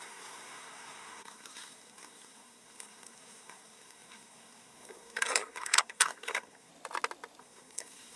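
Small hard-plastic toy figures and playset pieces handled and set down: a quick run of sharp clicks and clatter about halfway through, then a few more clicks a second later.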